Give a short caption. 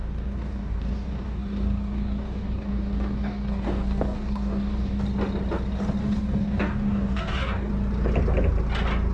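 A vehicle engine idling steadily.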